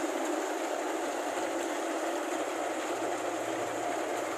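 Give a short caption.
Rice combine harvester running while cutting paddy.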